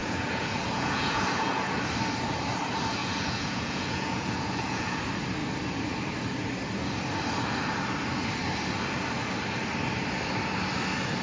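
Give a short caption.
Twin rear-mounted turbofan engines of a CRJ regional jet taxiing, a steady rumble with a high whine.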